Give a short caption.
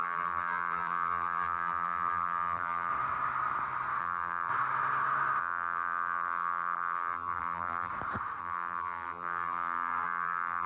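Snowmobile engine running under way over snow.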